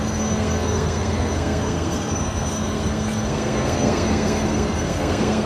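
Steady low machinery hum and drone in a factory hall, with a faint steady high-pitched whine above it.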